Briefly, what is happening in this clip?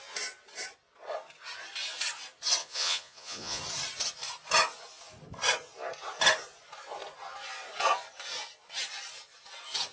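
Irregular rubbing and scraping strokes, some short and sharp, as a large white sheet is pushed and smoothed against wooden plank walls and rafters.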